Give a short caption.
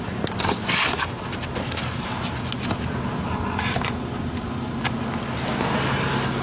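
Handling noise of a hand-held camera being picked up and moved.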